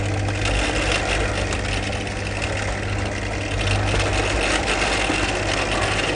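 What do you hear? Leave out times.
HO-scale model train running, heard from the flat wagon it pulls: a small electric motor's steady whir with the wheels rattling and clicking over the rail joints, above a low hum.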